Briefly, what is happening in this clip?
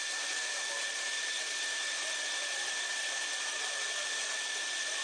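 Metal-cutting band saw machine running, a steady hiss with a steady high whine over it that holds unchanged throughout.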